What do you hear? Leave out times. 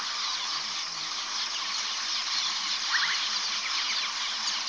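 Steady insect chorus.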